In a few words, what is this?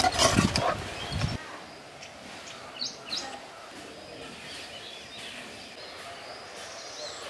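stirring pot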